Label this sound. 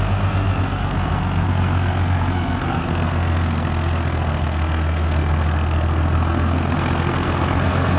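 tractor engine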